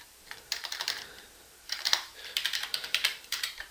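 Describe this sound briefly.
Typing on a computer keyboard: quick runs of keystrokes with brief pauses between them.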